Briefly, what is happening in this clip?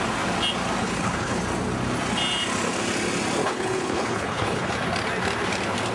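Train running through a railway yard: a loud steady rumble, with a few short high-pitched toots.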